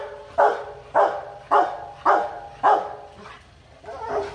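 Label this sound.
dog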